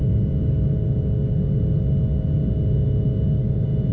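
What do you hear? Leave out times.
Steady jet cabin noise inside an Embraer 175 in its climb after takeoff: the low rumble of the General Electric CF34-8E turbofans and the airflow.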